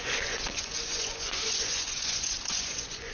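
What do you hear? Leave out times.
Tomato plant leaves and stems rustling as tomatoes are handled and picked by hand.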